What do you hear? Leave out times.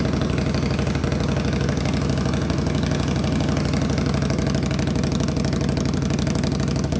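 2021 Indian Scout Bobber Twenty's 1133 cc liquid-cooled V-twin idling steadily soon after a cold start, through Vance & Hines Twin Slash slip-on mufflers still fitted with their stock baffles, really loud.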